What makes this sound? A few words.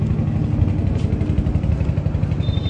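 machine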